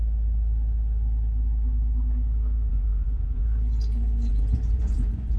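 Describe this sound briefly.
Steady, loud low rumble.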